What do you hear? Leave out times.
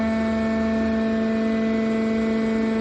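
Hydraulic power unit of a scrap-metal baler running: a steady, even hum with a strong constant pitch.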